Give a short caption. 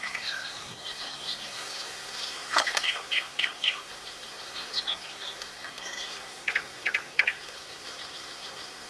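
Small songbirds singing and calling: many quick chirps and several rapid rattling trills, over a faint steady outdoor hiss.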